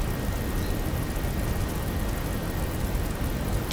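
Steady low-pitched background noise with no distinct events, the room and microphone noise of a voice-over recording between phrases.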